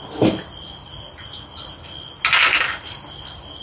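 Crickets chirring steadily in a high, even drone. About half a second in there is a sharp click, and at about two and a half seconds a brief louder noise that lasts about half a second.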